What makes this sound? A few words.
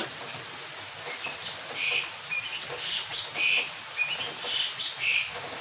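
bird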